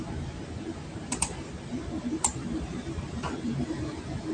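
A few faint computer mouse clicks over near silence, including a quick double click about a second in and then single clicks a second or so apart.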